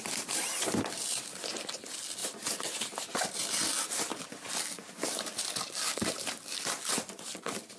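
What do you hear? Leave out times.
Cardboard shipping package being torn open by hand, tape and packing material ripping and crinkling in irregular bursts.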